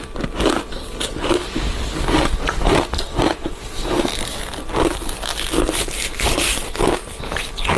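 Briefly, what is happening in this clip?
Haoqi foam block ice coated in matcha powder being bitten and chewed: many crisp crackling crunches in quick succession, close to a clip-on microphone.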